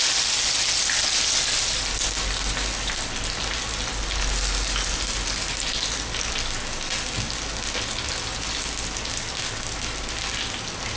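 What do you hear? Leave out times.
Flour-coated dory fish pieces shallow-frying in hot oil.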